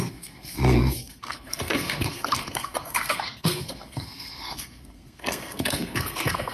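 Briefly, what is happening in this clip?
Dog chewing raw meat, with irregular wet chomps and clicks broken by short pauses.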